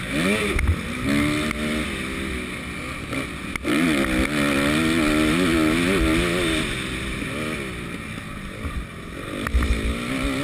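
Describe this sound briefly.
Motocross bike engine heard from the rider's helmet camera, its revs climbing and dropping over and over through the race, with scattered sharp thumps over rough ground.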